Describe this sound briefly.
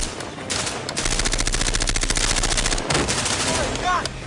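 Automatic rifle fire from an AK-pattern rifle.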